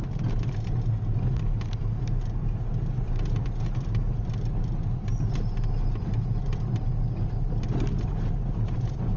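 Car driving slowly over a cobblestone street, heard from inside the cabin: a steady low rumble of engine and tyres with scattered light rattles.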